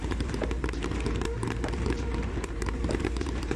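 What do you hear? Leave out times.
Aerial fireworks going off in quick succession: a dense, unbroken run of crackling pops and bangs.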